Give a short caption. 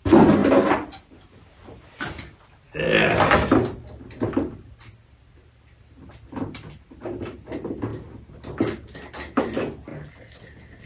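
Scattered knocks, clunks and clatter of objects being handled and moved around.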